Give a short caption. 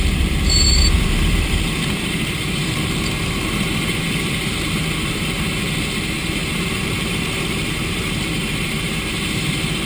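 Helicopter engine and rotor drone heard from inside the cabin, steady throughout.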